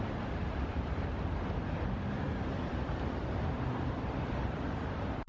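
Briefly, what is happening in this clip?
City street traffic noise: cars and engines running past in a steady wash of sound.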